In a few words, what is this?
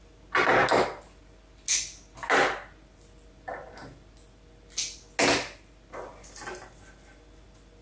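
dried plants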